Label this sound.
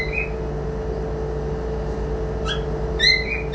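cockatiel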